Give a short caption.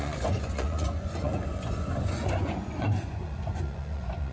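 Large diesel engine of a Komatsu PC1250-8R hydraulic excavator running with a steady low drone.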